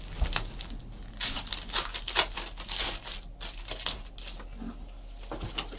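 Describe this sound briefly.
Foil trading-card pack wrapper crinkling and tearing as a pack is opened, with cards rustling: a quick, irregular string of short crackles.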